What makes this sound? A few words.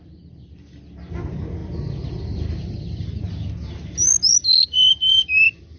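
flycatcher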